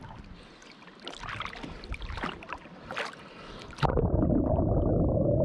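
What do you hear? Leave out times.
Sea water splashing and lapping around a swimmer at the surface, with small sharp splashes.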